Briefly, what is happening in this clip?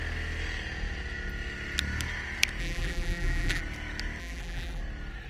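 Yamaha Grizzly ATV on tracks.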